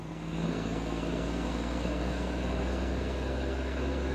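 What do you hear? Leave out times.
Detroit Diesel engine of a semi truck heard from inside the cab, pulling through the gears: its drone climbs in pitch in each gear, with four short dips where it shifts up.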